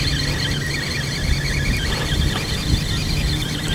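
Spinning reel being wound steadily, a continuous mechanical whirr, as a hooked crucian carp is reeled in on a feeder rod.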